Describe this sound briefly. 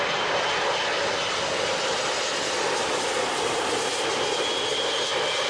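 British Airways Boeing 747-436's four Rolls-Royce RB211 turbofans passing low overhead on landing approach.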